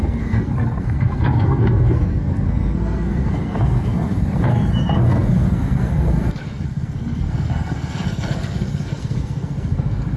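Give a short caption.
JCB wheel loader's diesel engine running steadily as it works loose gravel.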